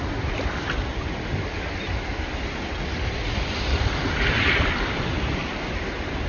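Gentle ocean surf washing and breaking in shallow water, with a low rumble of wind on the microphone; one wave swells louder about four and a half seconds in.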